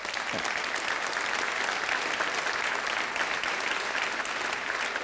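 Large audience applauding steadily, a dense patter of many hands clapping.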